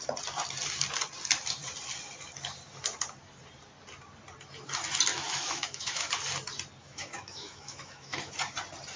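Paper wrapper around a burger crinkling and rustling as it is opened and handled in a takeaway box, in three short spells of crackly noise.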